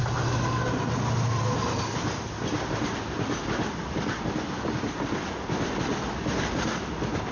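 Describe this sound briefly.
WDG4D diesel locomotive passing close by at speed.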